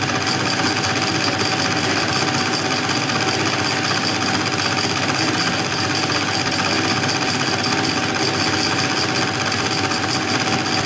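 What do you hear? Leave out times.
Film projector running steadily: the fast, even clatter of its film-pull mechanism over a constant motor hum, unchanged throughout.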